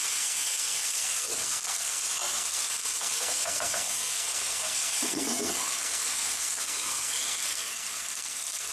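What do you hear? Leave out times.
Milk-and-rice pudding mixture sizzling steadily in a hot aluminium baklava tray, with a metal spatula now and then scraping and tapping as it spreads the mixture. The bottom layer is being scorched to make kazandibi.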